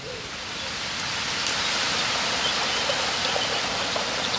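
Water rushing down a small rocky stream and waterfall: a steady hiss that swells up over the first couple of seconds and then holds level, with a faint click about one and a half seconds in.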